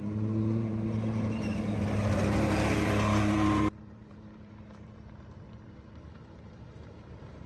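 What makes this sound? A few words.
vehicle engine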